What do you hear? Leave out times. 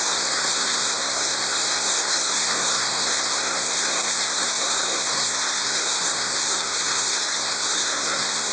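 Steady hiss of a heavy fall of small hail and rain.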